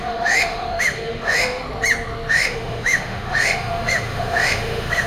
太麻里街, Taimali Township - Funeral chanting and Bird
Street in the village, Funeral chanting, Bird call, Traffic sound
Taitung County, Taiwan, 28 March 2018